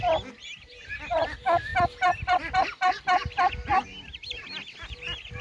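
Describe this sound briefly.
A flock of young domestic ducks peeping continuously as they walk.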